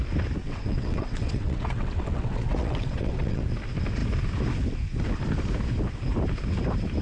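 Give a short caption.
Wind buffeting the microphone of a camera mounted on a descending mountain bike, over the rumble of knobby tyres rolling on a dirt, grass and leaf-litter trail. Frequent short clicks and rattles come from the bike over rough ground.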